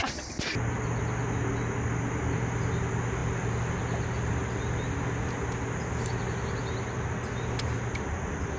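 Steady high-pitched insect trilling over an even background hiss, with a low steady hum underneath that stops about seven and a half seconds in.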